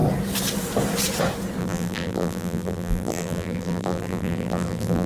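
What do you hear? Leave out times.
A three-legged kitten's paws landing and scampering on a hard floor as she chases a bouncy ball: about a dozen light, irregular taps and knocks.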